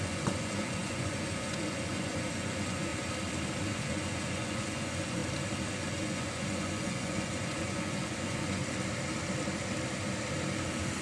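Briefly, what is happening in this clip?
Gas furnace's draft inducer motor running with a steady hum while the hot-surface igniter glows before the burners light, the normal start-up sequence after the gas valve was replaced.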